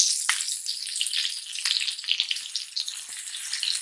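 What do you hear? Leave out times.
Pieces of green jackfruit sizzling as they fry in oil in a metal wok, with a few sharp taps of the spatula against the pan.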